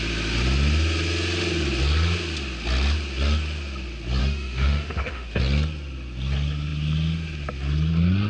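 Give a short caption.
Lifted Toyota Hilux pickup's engine revving up and down over and over as the truck crawls through deep ruts, with occasional sharp knocks.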